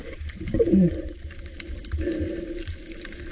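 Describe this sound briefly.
Muffled underwater sound through a submerged camera.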